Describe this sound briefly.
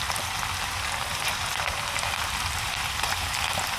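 Battered chicken pakoras, freshly added, deep-frying in hot oil in a karahi.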